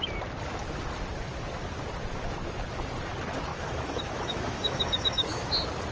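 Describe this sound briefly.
A steady rush of water with groups of short, high bird chirps.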